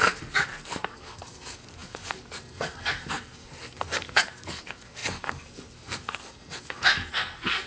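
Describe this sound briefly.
Small white dog panting in short, quick, irregular breaths, close up.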